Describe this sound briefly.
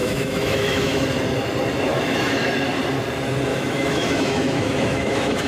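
Freight cars of a CSX train rolling past on the rails.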